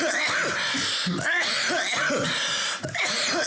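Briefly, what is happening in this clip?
A man coughing hard in a long, unbroken fit, one harsh cough after another.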